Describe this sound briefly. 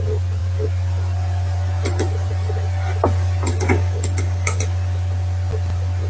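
Scattered computer mouse clicks and light desk taps, single and in small clusters, over a steady low electrical hum.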